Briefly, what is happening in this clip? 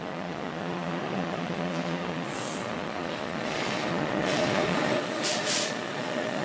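New Jersey Transit bilevel commuter train pulling out of the station, its cars rolling past with wheel and rail noise that grows louder as it gathers speed.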